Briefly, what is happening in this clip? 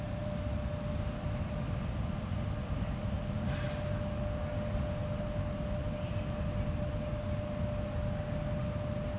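EP1M electric locomotive hauling a passenger train out of the station.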